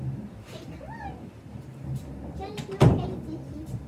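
Muffled voices in the background, then a single sharp thump about three seconds in, the loudest sound here.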